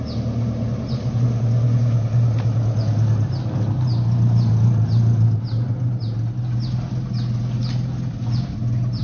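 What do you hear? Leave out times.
Suzuki Katana's small four-cylinder petrol engine running steadily at low revs.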